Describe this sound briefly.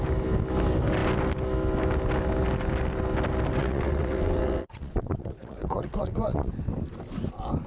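Motor of a small fishing boat running steadily at speed, with wind buffeting the microphone and water rushing past.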